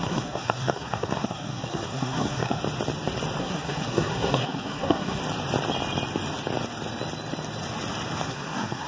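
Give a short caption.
Heavy rain falling on the street and pavement, a dense steady hiss.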